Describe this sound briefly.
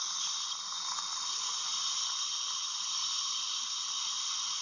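Dental suction tip in the mouth drawing air and saliva with a steady hiss.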